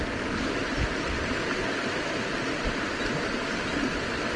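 Shallow, rocky river flowing: a steady, even rush of water.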